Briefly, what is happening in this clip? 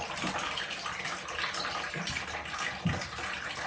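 Thin stream of water running from a bath mixer tap and splashing into a bathtub, a steady trickle.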